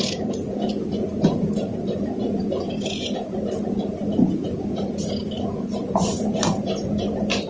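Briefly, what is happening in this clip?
Kitchen knife slicing through raw potato held in the hand.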